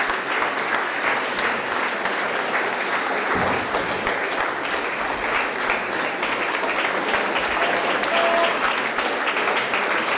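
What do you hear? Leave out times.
Audience applauding: long, dense, steady clapping from a room full of people.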